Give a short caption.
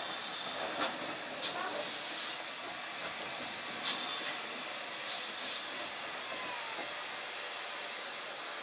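GWR 57xx Class 0-6-0PT pannier tank No.3650 hissing steam as it moves slowly along the track.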